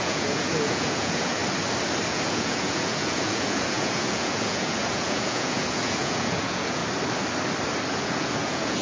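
Shallow river water rushing over a riffle: a steady, even rushing noise that does not change.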